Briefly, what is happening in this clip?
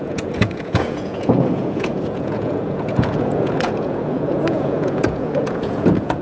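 Steady background chatter of a busy hall, with scattered sharp clicks and knocks as a carbon-fibre mid-level spreader is fitted to a flowtech 100 tripod's legs and adjusted.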